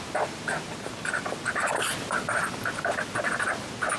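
Pen writing on paper: an irregular run of faint, short scratching strokes.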